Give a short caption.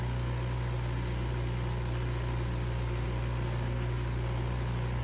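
Boat motor running steadily at an unchanging speed, a constant low drone.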